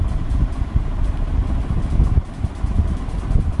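A steady low rumble of background noise with no speech over it.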